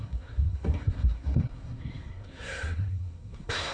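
Low thumps and shuffling of a person moving about, a short hiss a little before three seconds in, then a sharp intake of breath near the end.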